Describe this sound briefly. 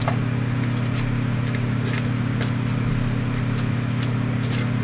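Hands handling trading cards and clear plastic card holders: scattered light clicks and rustles over a steady low electrical hum.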